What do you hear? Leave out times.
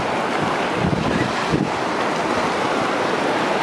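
Surf washing up a sandy beach.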